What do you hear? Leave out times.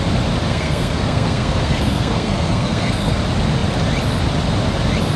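Steady outdoor ambience: an even rushing noise.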